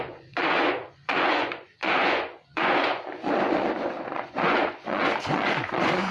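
Harvested cardamom pods rattling and sliding on a woven bamboo winnowing tray as it is tossed, in regular strokes about every three-quarters of a second.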